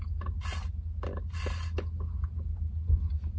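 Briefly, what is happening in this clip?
Slushie sucked up through a plastic straw.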